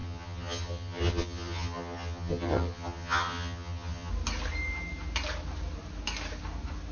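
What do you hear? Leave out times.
A metal ladle clanks and scrapes against a stainless steel wok, stir-frying snails in their shells, in irregular sharp clacks, several in quick runs. A steady high hiss runs underneath.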